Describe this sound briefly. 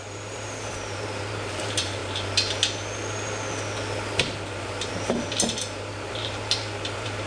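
Metal chair frame and fabric-covered backrest being handled and fitted together during assembly: scattered taps, rattles and rubs of the metal parts over a steady low hum.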